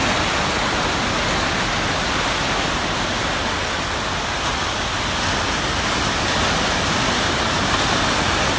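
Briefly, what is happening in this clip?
Small sea waves breaking and washing up on a sandy beach: a steady surf hiss.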